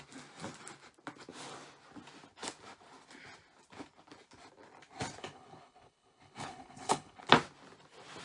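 Packing tape being picked at and torn from a cardboard box, with rustling and scraping of the cardboard and several short sharp rips, the loudest two close together about three quarters of the way through.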